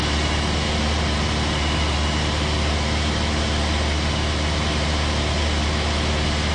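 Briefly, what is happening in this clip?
Cessna 172's piston engine and propeller heard inside the cabin in flight: a loud, steady drone with a low hum and a hiss of air over the airframe, unchanging throughout.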